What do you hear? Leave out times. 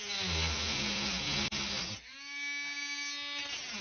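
Small electric power tool cutting a notch across the bore of a deer antler.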